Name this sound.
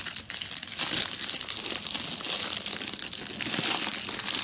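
plastic bag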